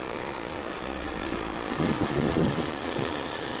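Car-carrier semi-truck's diesel engine running steadily, with a few uneven louder rumbles in the second half.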